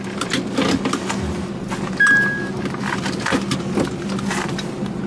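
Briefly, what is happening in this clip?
Inside the cabin of a 2007 Honda Accord Type S.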